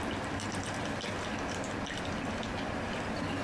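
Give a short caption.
A man chugging beer from a tall can: faint gulps and liquid sounds, scattered small clicks, over a steady low hum.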